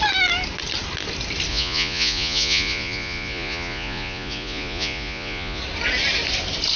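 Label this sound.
cat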